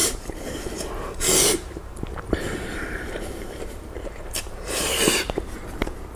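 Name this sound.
noodle slurping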